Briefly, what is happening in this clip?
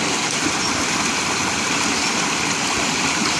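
Small rocky mountain stream rushing and splashing over stones in a little cascade: a steady, even rush of water.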